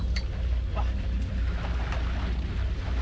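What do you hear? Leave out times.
Wind buffeting the microphone on a boat at sea, a steady low rumble mixed with the wash of water.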